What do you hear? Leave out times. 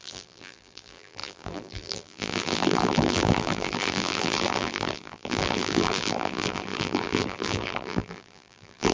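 Cardboard flats and a cardboard box being handled and shaken over a plastic tub to knock dubia roach nymphs out.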